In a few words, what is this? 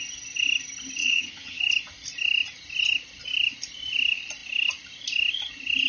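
cricket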